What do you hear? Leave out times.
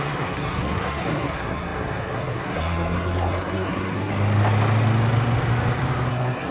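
Motor traffic on a city street: car and motorcycle engines passing, their pitch rising as they speed up.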